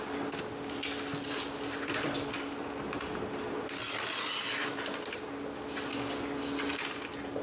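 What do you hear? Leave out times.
Sheets of graph paper being handled and rubbed on a desk.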